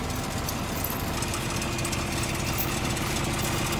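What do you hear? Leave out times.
An engine idling steadily, with clinks and scrapes of steel tow chain and pipe being handled.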